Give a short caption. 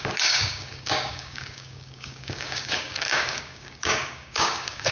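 Glossy slime with foam beads mixed in, squished and stretched by hand in a glass dish.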